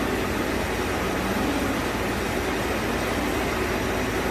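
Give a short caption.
Tea-leaf processing machines running, electric motors driving belts and rollers that carry green tea leaf. A loud, steady mechanical din that does not change.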